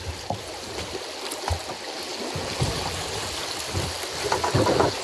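Water running through a shallow rapid that low water has reduced to a trickle, a steady rush, with a few low thumps about a second apart.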